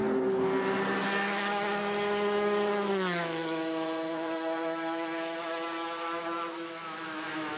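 Ferrari Dino 246 V6 of a 1975 Lancia Stratos Gr.4 rally car running hard at high revs. Its engine note drops in pitch about two and a half seconds in, then holds, easing slightly lower and fading a little.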